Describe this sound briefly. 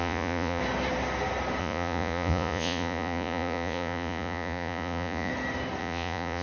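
Intercity coach bus engine running at low speed as the bus manoeuvres and comes toward the listener, a steady hum with a few short clicks.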